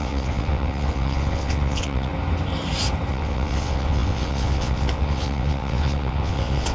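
Low steady hum of an idling truck engine inside the cab, with a few faint crunches of chewing crispy fried chicken.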